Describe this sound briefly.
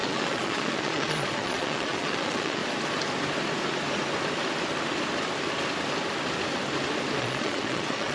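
Steady summer rain falling, an even hiss.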